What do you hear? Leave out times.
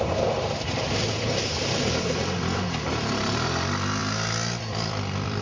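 Several kart engines running at once, their pitches rising and falling in overlapping sweeps.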